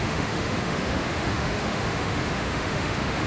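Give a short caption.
Tall waterfall in heavy flow plunging down a rock face: a steady, unbroken rush of falling water.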